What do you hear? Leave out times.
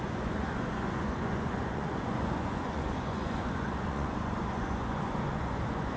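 Steady rumble of railway station ambience, with a low steady hum.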